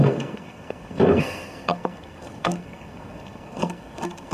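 A series of irregular clicks and knocks, the loudest right at the start and another with a brief rattle about a second in: a steel nut on fishing line clicking against the inside of a clear plastic pipe as a magnet held outside drags it along.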